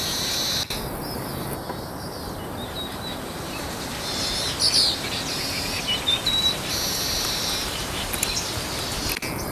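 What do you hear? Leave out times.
Outdoor swamp ambience: birds chirping now and then over a steady background hiss, with the background changing abruptly a few times.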